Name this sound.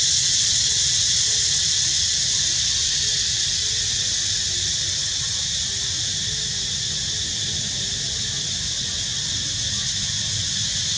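insects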